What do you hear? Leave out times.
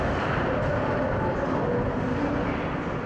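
Ice hockey rink ambience: faint, echoing murmur of distant voices in a large arena.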